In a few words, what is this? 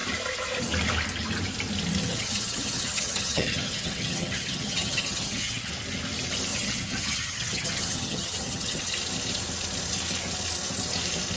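water tap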